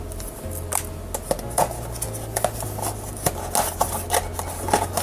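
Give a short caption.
Small cardboard blind box being opened by hand: scattered sharp clicks and rustles of the box and its packaging as the seal is peeled and the flaps are worked open.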